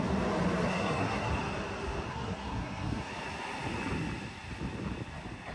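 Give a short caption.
Electric regional trains in a station.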